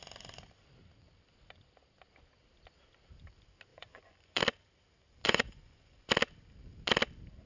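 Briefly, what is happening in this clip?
Polarstar-powered Magpul M4 airsoft gun firing.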